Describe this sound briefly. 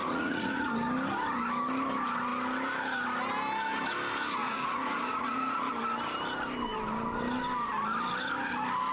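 Dodge Charger doing donuts: its tyres squeal without a break over the engine held at high revs, both rising and falling in pitch as the throttle is worked.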